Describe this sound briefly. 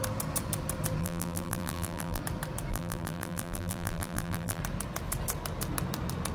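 Jasic TIG 300S welder in cold-welding (pulsed TIG) mode.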